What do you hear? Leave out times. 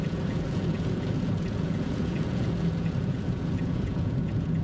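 Steady engine and road noise of a moving car, heard from inside the cabin.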